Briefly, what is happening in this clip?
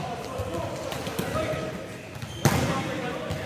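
Volleyballs being struck and bounced during passing practice: irregular smacks of hands and forearms on leather balls and thuds of balls on the hard court floor, echoing in the large hall.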